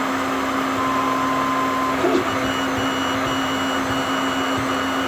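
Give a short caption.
Creality CR-10S 3D printer running a print: its oversized part-cooling fan gives a steady hum with a low tone, while the stepper motors whine in short tones at several pitches that start, stop and change as the print head moves. A few light knocks come through.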